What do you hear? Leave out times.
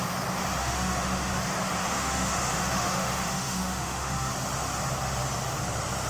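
Four turboprop engines of a Lockheed C-130 Hercules running as it taxis.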